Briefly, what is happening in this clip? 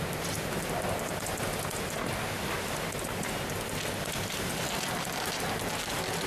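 Warm water poured in a thin stream from a stainless steel pitcher onto tea leaves in a glass bottle.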